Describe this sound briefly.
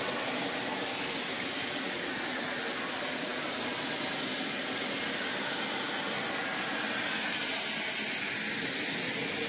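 Steady whirring machinery noise of a running EVA spiral hose extrusion line, its motors and blowers running continuously.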